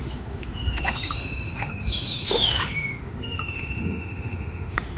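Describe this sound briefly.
Hand sloshing and splashing in shallow muddy water, in many short irregular splashes.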